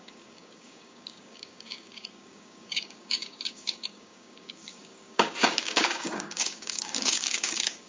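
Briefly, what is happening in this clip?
Unboxing handling noise: a cardboard gift box and its packaging sliding, rubbing and crinkling, with scattered light clicks and knocks as a metal keyring and a pen are handled.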